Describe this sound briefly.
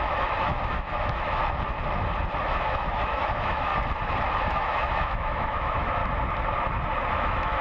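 Steady rush of wind over a bike-mounted action camera at road-racing speed, with a low rumble from the road beneath.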